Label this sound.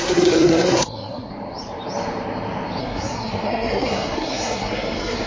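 birds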